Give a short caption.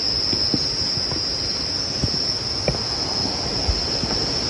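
Steady high-pitched chorus of insects, unbroken throughout, with a few faint footsteps on a rocky path.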